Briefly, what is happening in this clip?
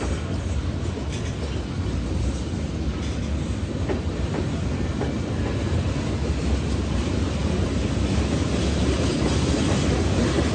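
A freight train of covered hopper cars rolling past at close range: steady rumble of steel wheels on the rail.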